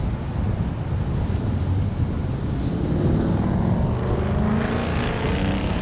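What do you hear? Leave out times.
Steady wind and road rumble.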